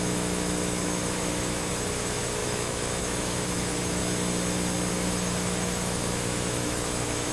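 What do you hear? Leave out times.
Steady electrical mains hum with a faint hiss and nothing else, unchanging throughout.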